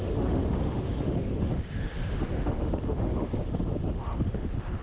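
Wind buffeting the camera's microphone: a loud, steady, low rumbling rush.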